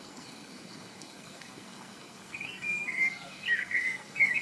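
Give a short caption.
Eurasian blackbird singing.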